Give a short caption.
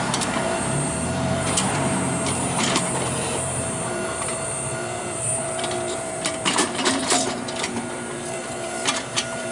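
Homemade electric backhoe's motor-driven hydraulics running steadily with a quiet hum while it digs, with sharp clanks in two short clusters.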